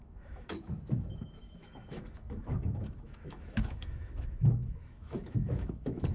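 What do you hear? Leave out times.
Irregular knocks, thuds and clatter of gear being handled aboard a small fishing boat, over a low steady rumble.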